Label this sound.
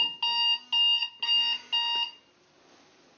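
alarm clock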